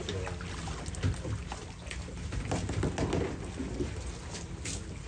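Small boat's engine running with a steady low hum under water sounds, with a few sharp knocks.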